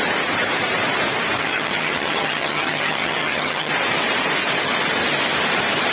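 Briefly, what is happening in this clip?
Heavy downpour: a loud, steady hiss of rain falling on tiled roofs and a concrete yard, with water pouring off the roof's edge.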